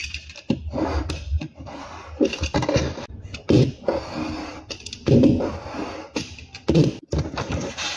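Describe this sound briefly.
Paper being trimmed with a craft knife drawn along a ruler: irregular scraping cuts and rustling, with a few sharper knocks as the ruler and paper are shifted.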